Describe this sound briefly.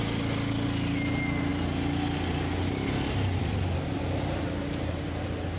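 A motor vehicle's engine running steadily with a low hum.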